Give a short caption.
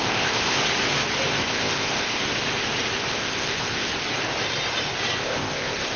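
Steady, even rushing noise of a shipboard fish-processing line running: the machinery and plastic modular conveyor belt carrying whole fish, with no distinct knocks or changes.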